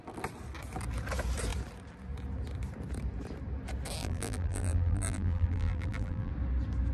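Handling noise of a phone being pushed into an engine bay: irregular scrapes, rubs and small knocks against engine and gearbox parts over a steady low rumble.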